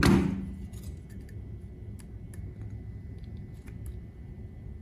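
Heavy rusty metal shears give one sharp metallic clank with a short ringing tail about a quarter second in, then a few faint light clicks as they are handled.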